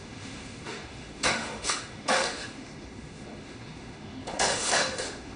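A metal mesh skimmer clinking against a stainless steel pot: three clinks close together, then two more near the end.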